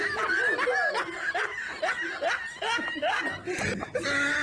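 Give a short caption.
People laughing loudly, several voices at once, with some wordless exclamations.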